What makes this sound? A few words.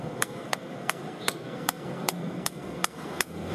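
hammer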